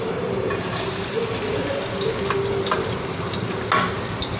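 Chopped onion sizzling and crackling in hot cooking oil in a kadhai, starting about a second in as the onion is dropped into the oil. A single sharp clink near the end.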